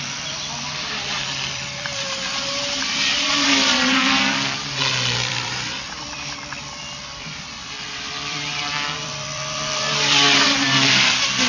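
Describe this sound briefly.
Align T-Rex 250 electric RC helicopter in flight: the motor and rotor hum and whine, their pitch rising and falling as it manoeuvres, swelling louder several times.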